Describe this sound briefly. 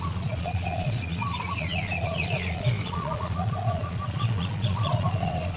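A chorus of many short chirping calls from several animals at once, repeating and overlapping, over a low steady rumble.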